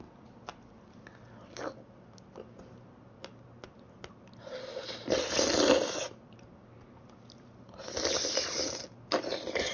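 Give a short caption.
A person eating close to the microphone.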